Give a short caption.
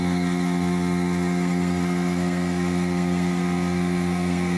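Airbrush compressor motor running with a steady electric hum of several fixed pitches, starting abruptly and holding an even level throughout.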